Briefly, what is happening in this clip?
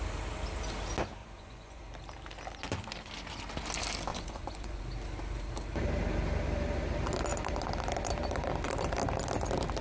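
A car rolling slowly while its tyre crushes objects, with a steady low engine hum under repeated sharp cracks and crunches.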